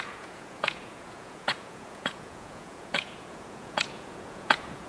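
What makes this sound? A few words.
axe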